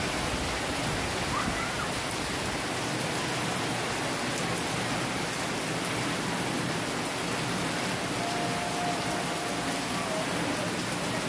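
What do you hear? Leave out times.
Heavy rain pouring steadily, a dense even hiss of downpour.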